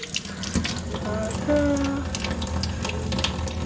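Kitchen tap running into a stainless steel sink while fresh anchovies are cleaned by hand under the stream, with frequent small sharp clicks.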